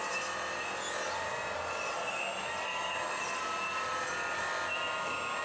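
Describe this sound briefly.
Hydraulic pumps of two 1/12-scale RC hydraulic excavators whining as their booms, arms and buckets move together. Several whining tones step up and down in pitch as the load on the hydraulics changes.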